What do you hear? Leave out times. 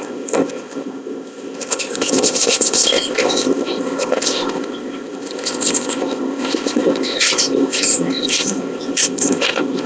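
Sheets of book paper rustling and scraping as they are handled, pressed flat and slid across a tabletop, with small taps of paper and fingers on the desk.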